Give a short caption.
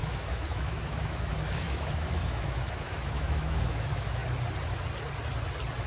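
A shallow stream running steadily over rocks and pebbles.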